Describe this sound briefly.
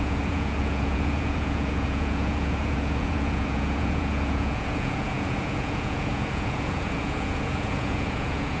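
A heavy diesel engine of construction machinery running steadily at low revs.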